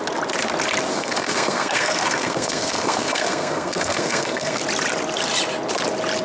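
Water sloshing and lapping against a kayak's hull, with small clicks and knocks of fishing gear and a faint steady whine underneath.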